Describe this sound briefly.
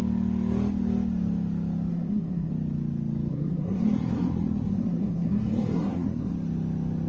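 Polaris Sportsman 850 ATV's twin-cylinder engine held at high revs as it ploughs through a deep mud hole, the pitch sagging slowly as it bogs down.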